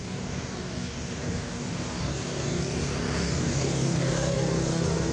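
A motor engine humming at a steady pitch under a constant rushing noise, growing louder and shifting to a slightly different pitch about halfway through.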